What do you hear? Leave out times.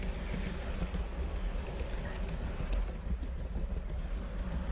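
G-scale model train coaches rolling along the track, heard from a camera riding on one of the cars: a steady, loud rumble with constant fine clicking and rattling from the wheels on the rails.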